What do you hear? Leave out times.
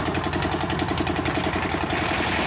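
Engine of a portable drum concrete mixer running steadily with a fast, even chugging beat while the drum turns.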